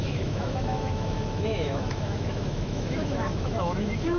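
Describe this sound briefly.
Nissan Diesel KC-RM bus's FE6E inline-six diesel running at a low, steady pitch, heard from inside the cabin. Voices are heard over it throughout.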